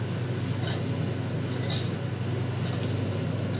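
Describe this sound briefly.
Electric atta (flour) kneading machine running: a steady low motor hum as its steel mixing arm turns flour and water into dough in a stainless steel bowl.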